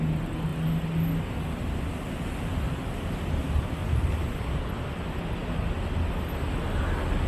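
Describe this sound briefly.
Street traffic noise.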